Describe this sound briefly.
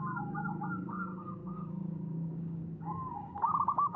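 Zebra dove (perkutut) cooing: phrase after phrase of quick, rippling staccato coos.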